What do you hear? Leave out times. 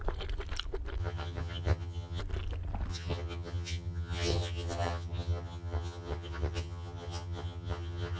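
Eating sounds: crunchy bites, chewing and many sharp clicks as food is torn apart with plastic-gloved hands, over a steady low hum.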